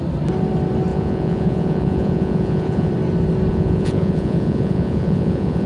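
Airbus A320 cabin noise while taxiing: a steady low rumble of the airliner's engines and airframe. About half a second in, a steady hum joins it.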